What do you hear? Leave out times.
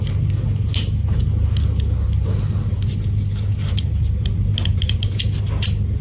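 Scattered small clicks, snips and scraping sounds of hand work with tools and parts during a car light installation, over a steady low hum.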